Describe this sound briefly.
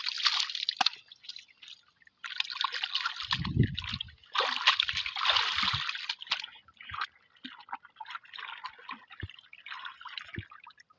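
Shallow water splashing and sloshing in irregular bursts as hands grope under a rock ledge to catch fish by hand, with a few dull low thumps.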